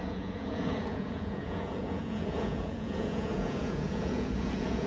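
Norfolk Southern diesel freight train approaching out of sight, heard as a low steady rumble that grows a little louder after about a second.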